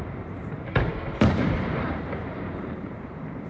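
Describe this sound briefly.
Aerial firework shells bursting.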